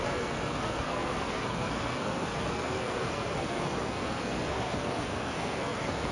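Steady rush of churning water pouring out of an enclosed tube water slide into its splash-down run-out lane.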